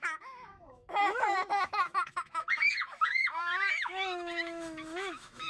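Toddler laughing and squealing: quick bursts of laughter, then a few longer high calls.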